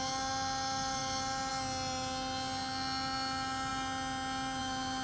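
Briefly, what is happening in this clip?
Radio-controlled Liebherr 922 model excavator running, a steady high electric whine from its motors. The pitch dips briefly a few times as the arm and bucket work.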